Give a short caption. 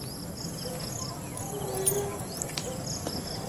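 Insects trilling outdoors in long runs of rapid, even, high-pitched pulses.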